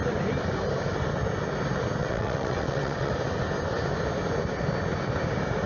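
Forced-air propane burner roaring steadily as it fires a homemade bucket furnace, loud enough to overwhelm the phone's microphone.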